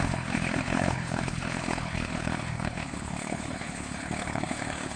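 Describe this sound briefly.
Motorbike petrol engine on a homemade walk-behind hand tractor running steadily under load as it works through wet mud.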